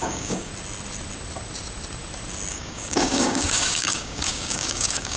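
Scratchy rustling and clicks from handling the soldering iron and perfboard, starting about three seconds in and lasting a couple of seconds, with one sharp click at its loudest.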